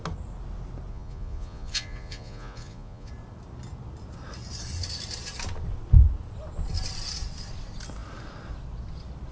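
Metal engine-oil dipstick handled by hand during an oil-level check: light clicks and scrapes as it is wiped with a cloth rag and slid into and out of its tube. Cloth rustles come about four and a half and six and a half seconds in, and a dull knock about six seconds in.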